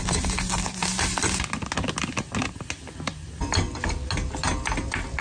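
Wooden spoon knocking and scraping in a small pot while scrambled egg and a tray of instant rice are stirred together: a run of quick irregular clacks and clinks over a low steady hum.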